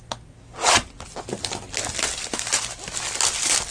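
Trading-card pack wrapper being torn open and crinkled by hand: a run of sharp crackles, loudest about a second in and again near the end.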